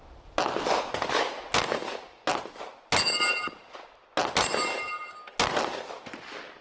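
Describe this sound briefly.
Canik Mete MC9 9mm pistol fired at a Texas Star steel target.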